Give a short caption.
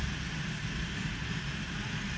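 Steady city street traffic noise, a low rumble of passing vehicles.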